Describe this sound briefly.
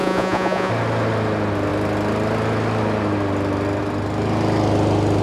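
Honda GSV160 single-cylinder four-stroke engine on a Honda HRC216 mower catching on the pull and running at high speed.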